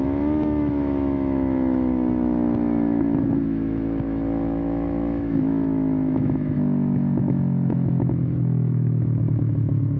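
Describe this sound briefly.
1993 Suzuki GS500E's air-cooled parallel-twin engine running through a Takkoni slip-on exhaust with its dB-killer removed, heard from the saddle while riding.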